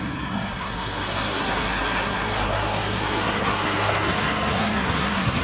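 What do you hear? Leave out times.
Road traffic: a motor vehicle passing on a nearby street.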